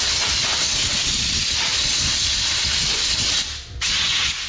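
Compressed-air blow gun on a shop air hose blasting dust off an engine's supercharger: a loud hiss lasting about three and a half seconds, a brief break, then a second, shorter blast.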